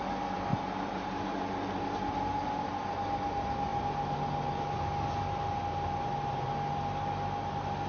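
Steady mechanical background hum with a constant high whine running through it, and one faint click about half a second in.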